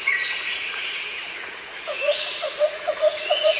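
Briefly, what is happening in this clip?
Birds chirping and calling over and over, in a mix of short repeated chirps and quick rising and falling notes.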